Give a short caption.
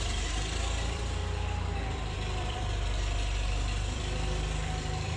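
Farmall Super MTA tractor's engine running as the tractor is driven, its pitch wavering slightly.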